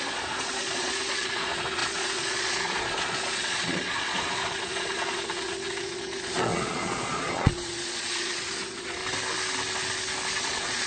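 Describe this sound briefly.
Alltec Evolution portable hot-water carpet extraction machine running steadily, its vacuum motor giving a constant whine under the hiss of spray and suction as the wand rinses and extracts water from a wool carpet.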